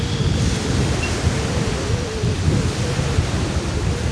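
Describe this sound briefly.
Wind buffeting the camera microphone: a steady hiss under an uneven low rumble, with a faint wavering tone running through it.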